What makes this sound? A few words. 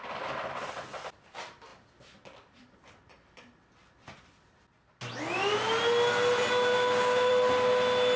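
vacuum cleaner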